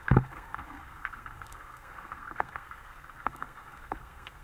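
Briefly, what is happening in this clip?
Scattered light knocks and taps from handling a cast net aboard a small boat while fish are picked from it.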